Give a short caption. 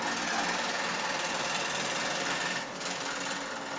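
Table-mounted jigsaw running, its blade going rapidly up and down with a steady mechanical chatter as it cuts a fretwork pattern in a wood board. The noise dips briefly a few times.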